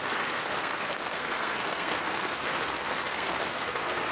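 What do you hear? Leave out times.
Heavy rain pouring steadily, a dense even hiss with no letup.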